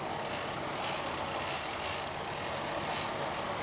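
A sportfishing boat under way at trolling speed: its engines run steadily beneath the rush of water along the hull and wake.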